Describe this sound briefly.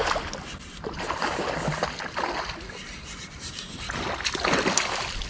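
A hooked bass splashing and thrashing at the water's surface in three bursts as it is fought on the rod and lifted toward the boat.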